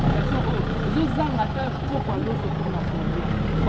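A motor vehicle's engine idling steadily under people talking.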